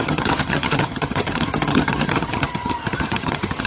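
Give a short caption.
Fireworks crackling.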